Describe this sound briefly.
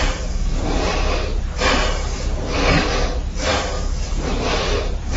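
A wooden practice sword (bokken) swung in repeated downward cuts, making a short breathy whoosh with each stroke in a quick, steady rhythm.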